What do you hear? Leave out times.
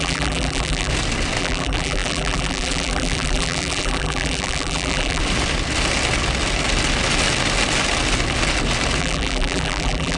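Steady noise inside a car driving on a wet highway in a rainstorm: rain on the windshield and body mixed with tyre and engine noise, unbroken and even.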